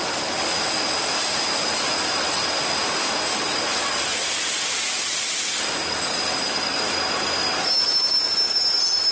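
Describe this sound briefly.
Passenger train rolling slowly along a station platform, heard from an open carriage door: a steady rumble of wheels on rail.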